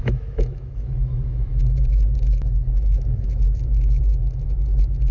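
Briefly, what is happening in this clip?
Heavy wind rumble on the handlebar-mounted action camera's microphone as a Ridley X-Trail gravel bike rolls along.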